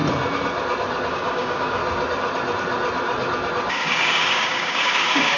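Otter 40 DTF printer running its printhead test: a steady mechanical whir as the film feeds forward. About three and a half seconds in, a brighter, slightly louder whirring starts as the printhead carriage travels across printing the test strips.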